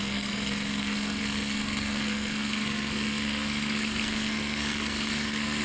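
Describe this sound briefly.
P-51 Mustang's V-12 piston engine heard from the cockpit, running steadily at low power.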